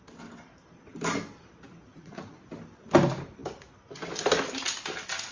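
Hard saddlebag of a Harley-Davidson Road King being worked loose and lifted off its mounts: a short rustle about a second in, a sharp clunk about two and a half seconds in as it comes off, then a second of scraping and shuffling as it is handled.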